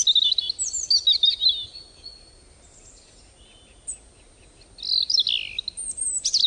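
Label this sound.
bird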